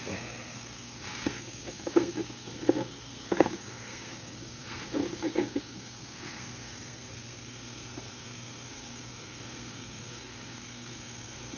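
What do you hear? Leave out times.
A steady hiss, with scattered light clicks and taps from the tools and connector pins being worked on the circuit board during desoldering.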